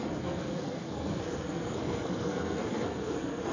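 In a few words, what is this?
subway train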